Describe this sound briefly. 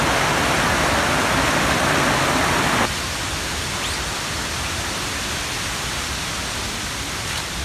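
Waterfall: water rushing over a flat rock ledge and pouring over the lip in a steady, loud rush.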